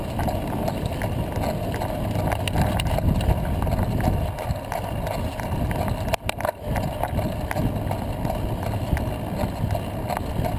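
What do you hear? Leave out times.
Steady rushing wind on the microphone and tyre rumble on a dirt road while riding behind a cyclist.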